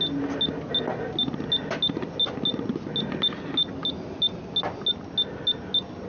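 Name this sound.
model train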